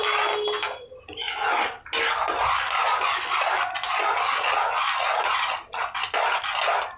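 Metal spoon stirring thick tomato gravy in a metal kadhai, scraping against the pan in repeated uneven strokes with short pauses about a half and one and a half seconds in.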